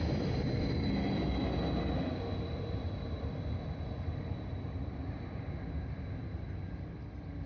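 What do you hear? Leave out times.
A train rolling past on the rails, its rolling noise carrying a high wheel squeal.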